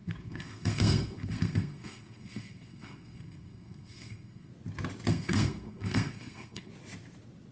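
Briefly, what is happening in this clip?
A paper border punch clunking as it cuts the edge of a sheet.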